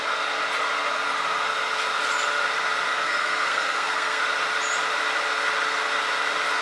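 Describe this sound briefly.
Electric well pump's motor starting up and running steadily with a whine.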